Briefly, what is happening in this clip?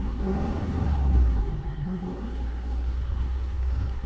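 A car engine starting and revving, a deep rumble that rises and falls in pitch a few times.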